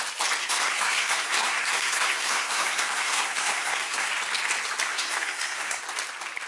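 Audience applauding: dense clapping from many hands that tapers off near the end.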